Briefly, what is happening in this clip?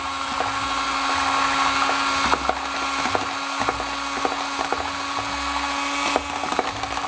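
Electric hand mixer running at a steady pitch, its beaters working flour into batter in a glass bowl, with scattered clicks.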